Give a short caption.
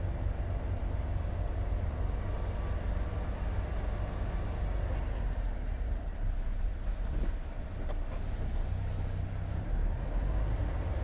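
Cab interior of a Volvo FH truck rolling slowly: the diesel engine and drivetrain give a steady low drone.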